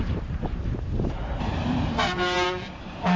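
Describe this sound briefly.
Iveco Strator bullnose truck pulling away, its diesel engine giving a low rumble, with two blasts of its horn.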